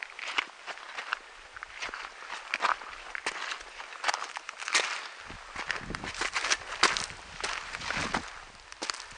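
Footsteps of a person walking over a gravelly slope through dry brush, irregular steps about one or two a second. A low rumble joins about halfway through.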